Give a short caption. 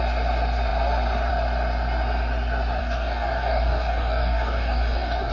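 Steady static hiss with a low hum from a NOAA weather alert radio's speaker.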